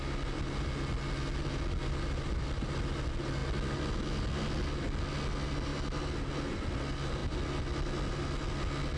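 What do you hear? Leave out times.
Motor scooter engine running at steady cruising speed, its pitch shifting slightly now and then, under heavy wind noise on the microphone. The scooter's clogged air cleaner has just been replaced.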